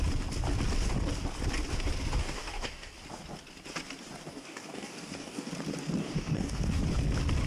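Wind rumble on the microphone and the noise of a Kona Process 153 mountain bike riding fast down a rocky dirt trail: tyres on dirt and stones, with small knocks and rattles from the bike. The rumble eases for a couple of seconds around the middle, then builds again before fading near the end.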